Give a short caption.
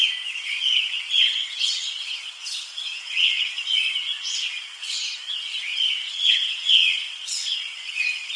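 Small birds chirping outdoors, a dense run of short, overlapping chirps from several birds.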